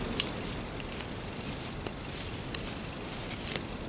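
Metal knitting needles clicking against each other as stitches are worked in wool: a few faint, sharp little clicks spread out, the loudest about half a second in.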